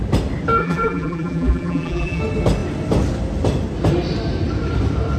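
Renovated MF67 Paris Métro train pulling out of the station: a steady low rumble with irregular sharp clicks from the wheels over the track, and a few high squealing tones about a half to two and a half seconds in.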